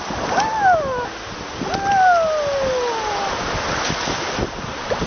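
Small sea waves washing over the shallows, with wind on the microphone, and a baby's high, delighted squeals: a short rising-and-falling one about half a second in and a longer falling one about two seconds in.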